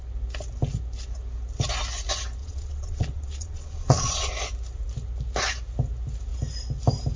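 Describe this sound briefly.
Fork scraping and clicking against a stainless steel bowl while tossing moist flaked smoked herring, with irregular taps and short rustling scrapes over a steady low hum.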